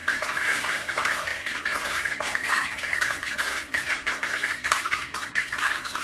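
Hot frying oil crackling and popping in a lidded pot over a faint steady hum. About five and a half seconds in, french fries drop into the oil and it breaks into a loud sizzle that keeps growing.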